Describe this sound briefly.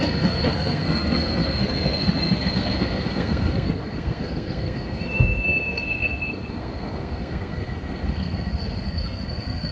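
Metra F40PH-3 diesel locomotive drawing an arriving commuter train past the platform.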